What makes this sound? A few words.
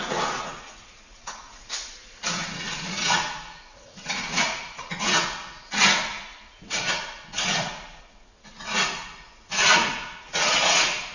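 trowel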